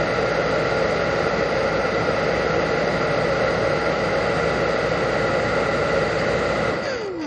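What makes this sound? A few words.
hair dryer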